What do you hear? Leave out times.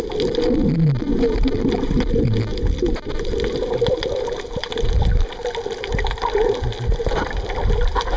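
Muffled underwater noise picked up by a submerged camera: a low, steady rushing and gurgling of moving water, with little above a low rumble.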